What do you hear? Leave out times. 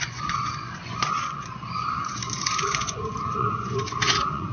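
A metal spoon scraping and scooping the flesh out of a raw potato half, in bursts of short scratchy clicks.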